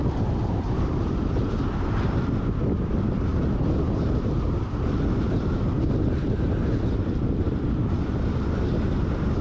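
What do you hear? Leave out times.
Car driving at a steady road speed: a continuous, even rumble of road and wind noise.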